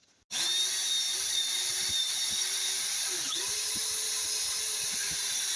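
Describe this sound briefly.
Electric drill running steadily as a makeshift lathe, spinning a small wooden pot while sandpaper is held against it, with a steady motor hum and a sanding hiss.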